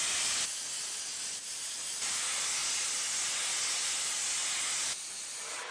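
Steady hiss of compressed air from pneumatic chain hoists running under load as they lift a ship engine's crankshaft. The hiss steps down in level about half a second in and shifts again a couple of times.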